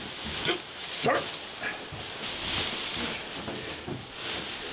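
Dry hay rustling and crackling as it is gathered and bundled by hand with rope, with a short rising squeal about a second in.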